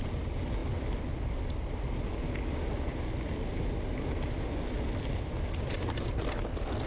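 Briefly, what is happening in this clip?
Wind buffeting the action camera's microphone on a fast mountain bike descent, a loud steady rush heaviest in the low end, over the rumble of knobbly tyres on the track and occasional light rattles from the bike.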